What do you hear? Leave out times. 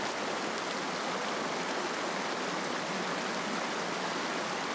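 Mountain stream rushing over rocks, a steady hiss of moving water.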